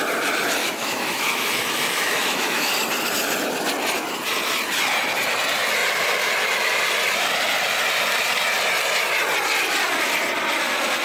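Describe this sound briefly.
Gas roofing torch burning with a steady roar as it heats torch-on bitumen roofing membrane, its tone wavering slowly as it moves.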